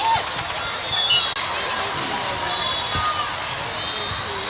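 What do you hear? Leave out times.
Indoor volleyball play.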